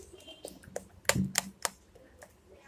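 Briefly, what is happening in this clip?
Metal spoon clicking against the side of a glass bowl as thick besan batter is beaten.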